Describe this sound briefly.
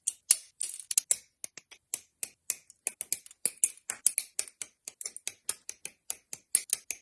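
Plastic model-kit parts being snipped from their runners with hobby nippers.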